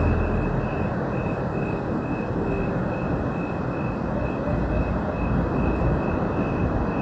Soundscapes > Urban
Nightsounds NKC
A very short soundscape recorded on a Samsung Galaxy of the sounds at night in an African city. Prominent birdsong, a water pump whirring and passing traffic.